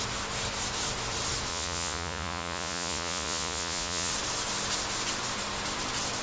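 Cured body filler (Bondo) on a car's rear quarter panel being sanded by hand with a sanding block: abrasive paper rubbing over the filler in repeated strokes, steady throughout.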